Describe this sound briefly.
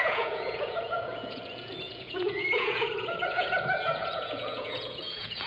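Many birds chirping and calling over one another in a dense chorus, with short rising and falling whistles.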